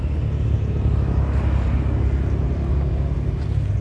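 A motor vehicle's engine running with a steady low rumble, and its noise swells briefly around the middle as if passing by.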